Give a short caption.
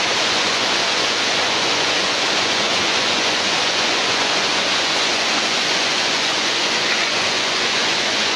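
Water rushing steadily down a dam's sloped concrete spillway, a continuous white-water noise like a waterfall.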